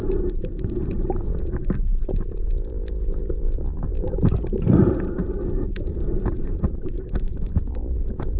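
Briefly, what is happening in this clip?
Muffled underwater sound heard through a camera's waterproof housing: a steady low rumble of water.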